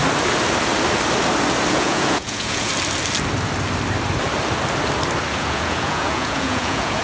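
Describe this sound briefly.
Heavy rain pouring onto a flooded street, a dense steady hiss.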